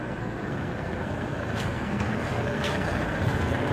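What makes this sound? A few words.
vehicle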